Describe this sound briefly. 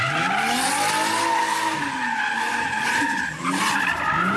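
Drift car sliding in circles: the tyres squeal in a steady high screech while the engine revs rise and fall several times.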